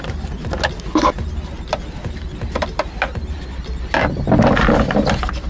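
Plastic instrument cluster bezel of a 1995 Daihatsu Hijet being handled and pulled loose from the dashboard: scattered light clicks and taps, then a louder scraping rustle for about a second near the end.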